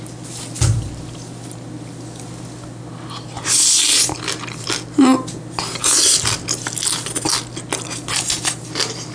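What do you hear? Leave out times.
A person chewing and crunching mouthfuls of food close to the microphone, with many short wet bites and chews.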